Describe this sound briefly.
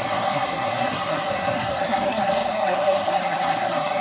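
Gas furnace draft inducer motor spinning up.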